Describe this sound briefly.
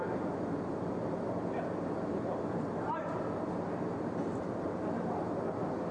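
Fiber laser marking machine running steadily as it marks a black-coated bottle turned on its rotary axis, a continuous even noise with a few faint clicks. Faint voices sit in the background.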